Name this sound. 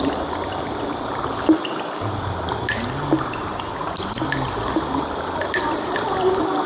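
stream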